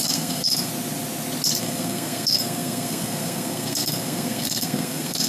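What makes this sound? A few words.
cricket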